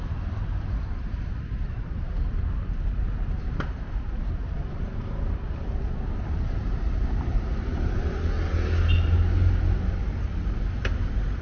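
Street traffic ambience: a steady low rumble with a car passing that swells and peaks about nine seconds in, and a few sharp clicks.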